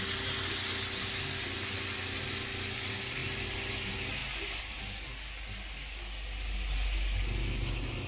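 Sauce sizzling in a hot wok, a steady hiss. Under it runs a steady low machine hum that drops out for a few seconds past the middle and comes back near the end.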